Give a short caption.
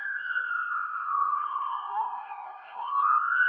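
Emergency-vehicle siren in wail mode.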